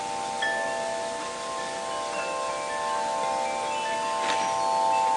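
Chimes ringing: several clear notes struck a second or so apart, each held for seconds so they overlap. A short knock about four seconds in.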